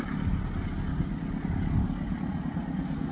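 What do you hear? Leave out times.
Two diesel locomotives hauling a passenger train, their engines running with a steady low rumble under load.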